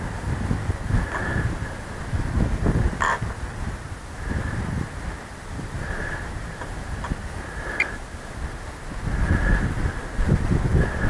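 Gusty wind rumbling on the microphone, with a bird calling faintly in short repeated notes every second or two.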